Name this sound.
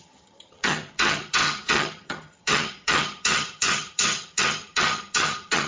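hammer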